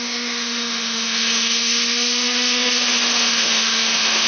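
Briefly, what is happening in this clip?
Hexacopter's brushless motors and propellers whirring in flight, with a steady high whine over the rotor noise.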